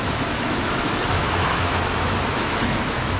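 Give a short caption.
Turbulent water rushing and churning around an inflatable tube in a water coaster's channel, a steady rush of noise with a strong low rumble.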